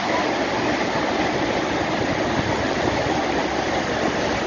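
Steady rushing of a river in flood, muddy water churning and pouring through a low crossing; the rush grows deeper just after the start.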